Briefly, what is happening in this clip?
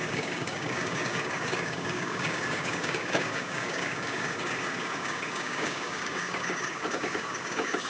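Tri-ang OO-gauge model train running on the layout: the electric motor whirs and the wheels rumble on the track.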